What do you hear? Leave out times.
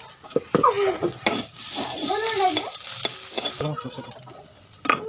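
A long steel spatula stirring and scraping food that sizzles as it fries in oil in a steel kadai over a wood fire, with clicks of metal on the pan.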